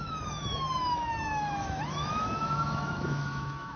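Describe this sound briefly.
Police boat siren sounding as the boat speeds past.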